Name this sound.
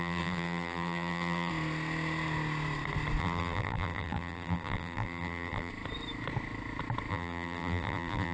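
motorcycle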